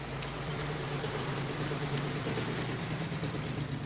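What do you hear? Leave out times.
First-generation Ford Mustang coupe's engine and exhaust running at low speed as it drives past, growing steadily louder as it approaches.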